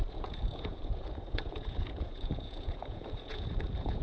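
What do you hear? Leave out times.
Mountain bike riding slowly over a gravel road: tyres crunching on loose stones, with frequent small knocks and rattles from the bike over the rough surface, and wind rumbling on the microphone.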